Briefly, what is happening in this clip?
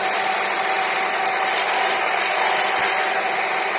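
Wood lathe running with a steady motor hum while a hand-held turning chisel scrapes and cuts into the spinning wood, a continuous rasping noise.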